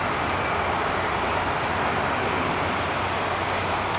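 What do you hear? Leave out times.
Steady, even rush of a Boeing 747-400's jet engines heard from afar as it comes in to land.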